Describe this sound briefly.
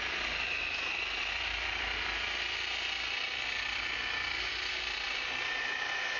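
Power buffer running steadily, its pad polishing compound into freshly painted car paint, with a whine that wavers a little in pitch.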